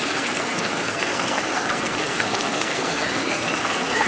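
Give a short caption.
Steady sound of running water, like a trickling stream.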